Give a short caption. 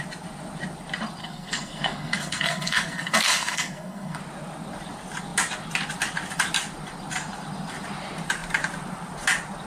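Scattered metallic clicks, clinks and knocks as an exhaust manifold gasket and the exhaust manifold are handled and slid onto the studs of the 2.0 TFSI cylinder head.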